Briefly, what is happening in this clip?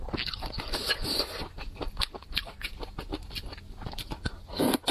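Close-up wet chewing and mouth clicks of a person eating a spicy stew with chopsticks, with three longer, louder slurps of wide noodles.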